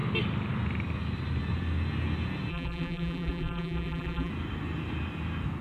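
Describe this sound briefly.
Low, steady rumble of a vehicle engine.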